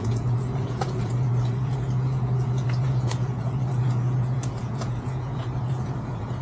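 Chickens feeding, their pecking heard as scattered light ticks, over a steady low hum that comes in just after the start.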